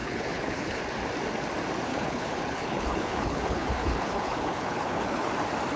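Mulberry River water rushing steadily over a shallow, rocky riffle.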